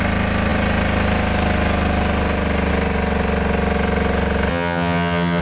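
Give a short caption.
A 1960 Holder articulated garden tractor's 12-horsepower Sachs two-stroke diesel engine running steadily at an even speed. Its sound is unusual for a diesel.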